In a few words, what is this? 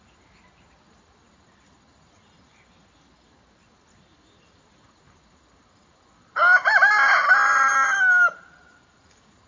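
rooster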